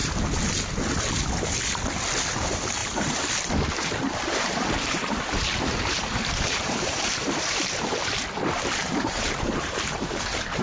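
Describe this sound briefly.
Wind blowing across an outdoor microphone: a loud, steady rush with gusty rumbling buffets.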